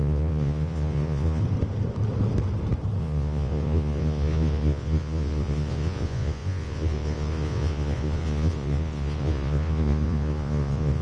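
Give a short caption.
HO-scale model train running around the track, heard from a camera riding on a wagon of the train: a loud, steady rumble and rattle of the wheels and cars on the rails.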